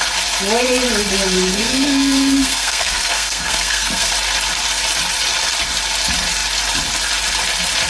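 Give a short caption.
Rump steaks sizzling in oil in a frying pan: a steady frying hiss, with the steaks done and ready to come out.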